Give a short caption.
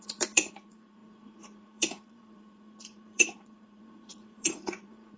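Ladle clinking against glass bowls as a liquid custard mixture is ladled out: about a dozen light, irregular clinks and taps over a faint steady hum.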